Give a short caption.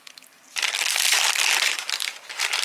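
Plastic food packets crinkling and tearing open, with several long rustling stretches as their contents are shaken out.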